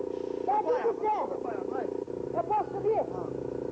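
Indistinct, unintelligible voices with swooping, arching pitch over a steady buzzing hum.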